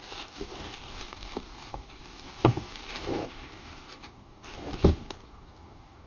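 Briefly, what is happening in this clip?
Plastic bubble wrap crinkling and rustling as a new UV lamp is unwrapped by gloved hands, with two dull knocks.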